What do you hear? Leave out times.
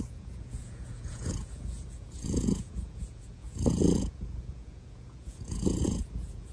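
Bengal kitten purring steadily.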